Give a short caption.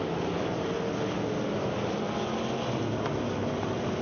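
Engines of several bomber-class dirt-track stock cars racing, running loud and steady, with their pitch wavering as the cars go around the track.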